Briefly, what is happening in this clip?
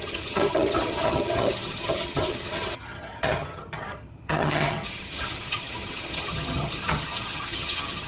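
Dishes, pots and cutlery clinking and clattering as they are handled, in scattered knocks.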